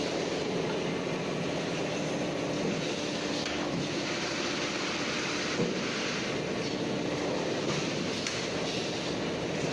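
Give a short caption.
Running sheet-steel production line: a steady mix of machine hum and metal clatter.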